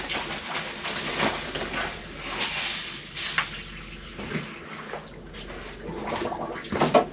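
Sugar being scooped from a paper sack with a small plastic container, rustling and scraping with a few clicks, then tipped into warm water in a large plastic tank with some light splashing. There is a cluster of louder knocks near the end.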